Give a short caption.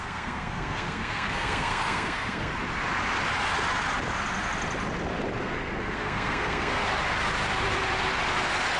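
City bus driving, heard from inside the cabin: a steady engine rumble and road noise, with the engine note rising and falling now and then.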